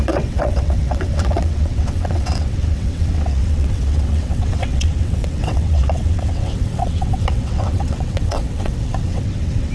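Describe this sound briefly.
Scattered light clicks, taps and scrapes of hands handling plastic engine-bay parts and hoses while a new oil filter is being fitted, over a steady low hum.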